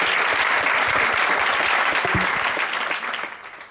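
Audience applauding, the clapping fading out toward the end.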